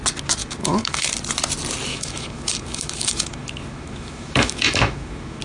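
Small plastic bag of diamond-art drills crinkling and crackling as it is handled and its top is cut open. The loudest crackle comes about three-quarters of the way through.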